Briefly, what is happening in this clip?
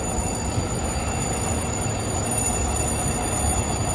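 Fire engine's diesel engine running as the rig pulls slowly out of the firehouse, a steady low rumble over city street noise, with a few faint steady high tones.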